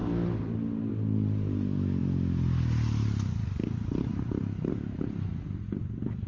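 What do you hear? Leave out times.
Motor vehicles passing close by on a road, one after another.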